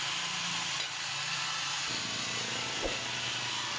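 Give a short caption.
Electric angle grinder cutting and grinding the stove's steel frame.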